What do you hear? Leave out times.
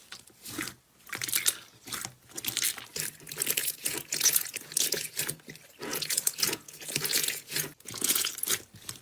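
Slime being pressed, squeezed and stretched by hand: a dense run of crackles, pops and squelches as air pockets burst.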